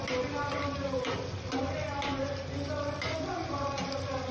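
Metal spatula stirring and scraping thick chicken curry in a frying pan, with sharp clicks against the pan every half second or so over the sizzle of the simmering gravy.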